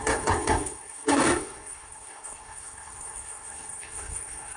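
Metal tongs clacking against a frying pan, four quick clacks, then a louder clatter about one and a half seconds in, over the steady sizzle of beef stir-frying in sauce.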